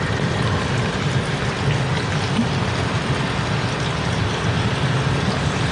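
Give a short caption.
Thunderstorm rain falling steadily, with a low rumble underneath.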